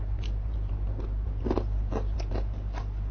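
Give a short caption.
Close-miked chewing of crispy fried chicken.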